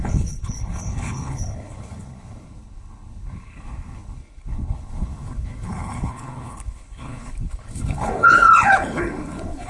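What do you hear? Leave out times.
Several dogs play-fighting and tugging on a rope toy, growling throughout.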